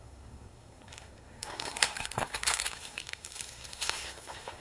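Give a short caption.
Paper rustling and crinkling with sharp clicks, from a hardcover picture book being lowered and its pages handled.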